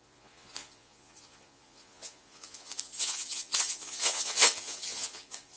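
A trading-card booster pack wrapper being torn open and crinkled by hand, a dense crackling that starts about two and a half seconds in and lasts about three seconds, after a few light clicks of cards being handled.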